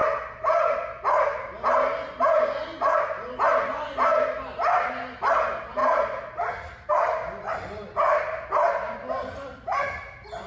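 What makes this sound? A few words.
dog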